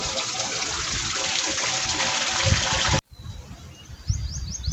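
Steady rush of running water that cuts off suddenly about three seconds in. After the cut a bird gives a quick series of short, high, repeated chirps, with low wind rumble on the microphone.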